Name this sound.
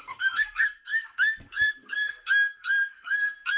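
puppy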